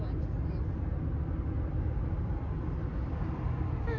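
Road and wind noise inside a moving car at highway speed: a loud, steady low rumble.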